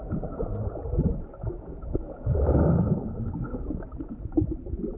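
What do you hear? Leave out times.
Underwater sound through an action camera's microphone.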